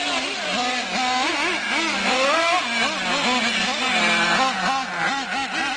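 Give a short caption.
Two radio-controlled off-road cars' small nitro engines, an Associated RC8 buggy's and an Ofna short course truck's, revving hard and dropping off in quick throttle blips.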